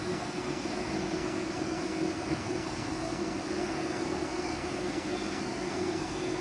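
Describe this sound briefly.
A Danhai Light Rail tram stands at the station platform, its onboard equipment giving off a steady electrical hum.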